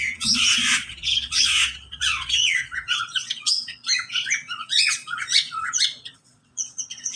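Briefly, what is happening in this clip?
A mixed aviary flock of parakeets, lovebirds and finches squawking and chirping, many birds at once, in shrill bursts broken by a few short lulls.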